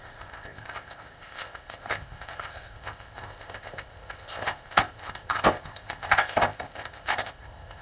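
Cardboard box and plastic packaging of a Pokémon trading-card box being handled: scattered clicks, taps and crinkles, sparse at first and busiest and loudest past the middle.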